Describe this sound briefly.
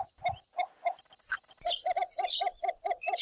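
Cinnamon bittern calling.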